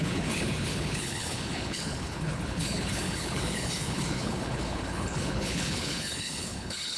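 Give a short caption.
Coal train's cars rolling past with wheel squeal and rail noise.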